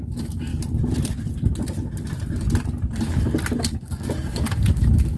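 A fishing boat's engine running steadily at low idle, with scattered light clicks.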